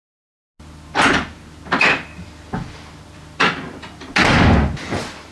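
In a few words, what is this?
door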